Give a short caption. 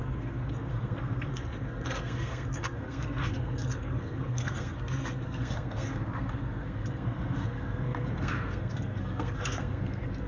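Eating sounds: chewing and a plastic fork scraping chili from a paper food tray, with scattered small clicks and scrapes, over a steady low hum.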